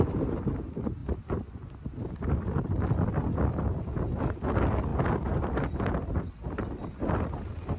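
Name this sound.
car wind noise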